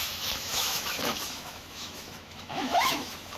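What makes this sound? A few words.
zipper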